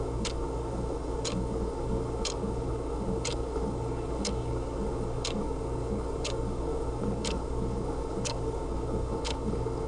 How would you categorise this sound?
Sound effects > Objects / House appliances